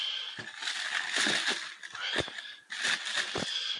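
Tissue paper rustling and crinkling as it is pulled back inside a cardboard shoebox, with a few light knocks from handling the box and the shoes.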